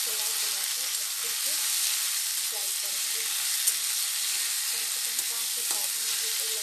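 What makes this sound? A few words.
frying food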